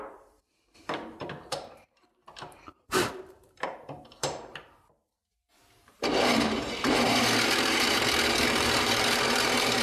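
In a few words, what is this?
metal lathe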